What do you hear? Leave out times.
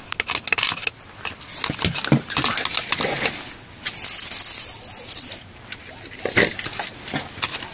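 A flat metal tool scraping and prying at wet, gritty soil and rock, with short clicks, scrapes and crumbling grit.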